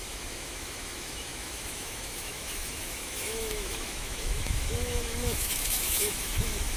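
Goats feeding on jackfruit, low rustling and munching noise that grows louder in the second half. Over it, a bird gives two short hooting calls, about three and five seconds in.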